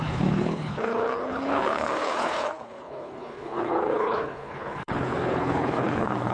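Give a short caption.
A lifted square-body pickup's engine driving past and revving up.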